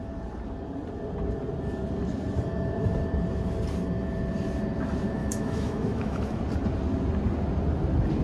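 Steady hum of a standing ČD InterJet (Siemens Viaggio Comfort) passenger coach, with faint steady tones over a low rumble, growing steadily louder as the open exit door gets nearer. A sharp click about five and a half seconds in and another near the end.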